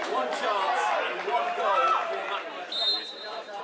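Spectators' voices at a small football ground, several people talking and calling out over one another, with a short whistle blast about three seconds in.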